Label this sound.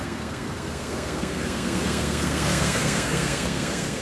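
wind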